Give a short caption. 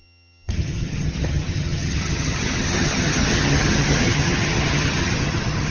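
Sea surf washing onto a beach, with strong wind buffeting the microphone in a heavy low rumble.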